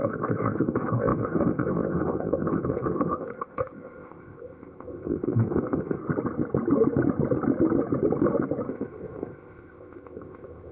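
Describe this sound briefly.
Scuba diver breathing through a regulator underwater.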